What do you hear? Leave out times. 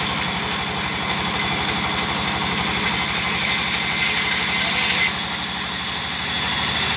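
Large sawmill band saw running steadily, ripping a long log lengthwise into planks.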